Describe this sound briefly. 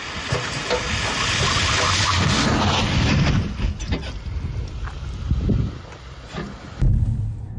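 A Renault SUV driving on wet asphalt, its tyres hissing on the water.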